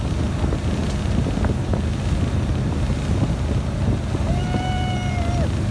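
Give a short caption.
Motorboat running steadily at towing speed, its engine hum mixed with rushing wake water and wind buffeting the microphone.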